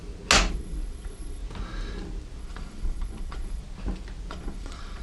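Hands handling a Homelite chainsaw's body and chain-brake assembly: one sharp click just under half a second in, then faint knocks and rattles.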